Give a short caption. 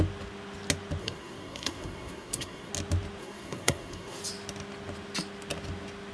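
Plastic LEGO-compatible bricks clicking and snapping as they are pressed onto a baseplate and each other: irregular sharp clicks, in small bunches, over a faint steady hum.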